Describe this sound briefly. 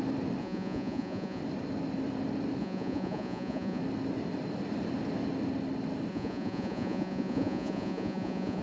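Cabin noise inside an Airbus A320neo on approach: a steady rush of airflow with the low hum of its CFM LEAP-1A engines wavering in strength.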